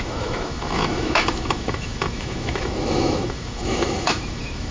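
Hands working the plastic parts of a Generation Toy GT-2 Tyrant transforming robot figure: soft rubbing with a few light clicks of plastic pieces. The two sharpest clicks come about one and a half seconds in and near the end.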